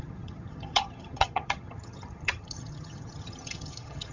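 Liquid pouring onto asphalt pavement into a puddle, with a few separate drops splashing, over a low steady rumble.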